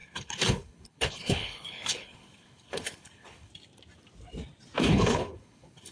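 A few light knocks and clicks, then a car door shut with a heavy thud about four and a half seconds in, the loudest sound.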